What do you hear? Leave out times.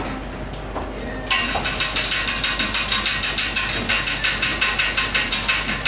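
A large knife chopping sticks of hard rock candy into short pieces against a steel guide: a few single sharp chops.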